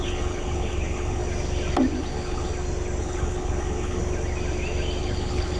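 Steady forest ambience: insects droning high and constant over a low rumble, with one short sharp click about one and a half seconds in.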